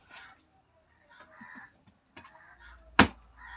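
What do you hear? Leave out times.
A heavy curved knife chopping into the tough husks of palmyra palm fruits.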